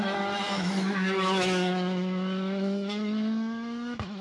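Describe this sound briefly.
Rally car engine passing close through a hairpin at racing speed.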